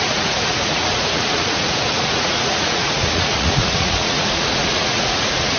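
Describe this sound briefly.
Heavy rain falling steadily, a continuous even hiss.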